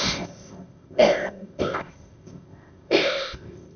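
A person coughing about four times in short, separate bursts, the loudest a little after a second in.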